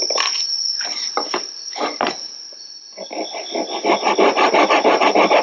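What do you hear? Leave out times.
Small hand saw cutting through a plastic mud flap in two long spells of rapid back-and-forth strokes, with a pause between them; a few short scratches of a pen marking the cut line come first. A steady high insect trill sounds throughout.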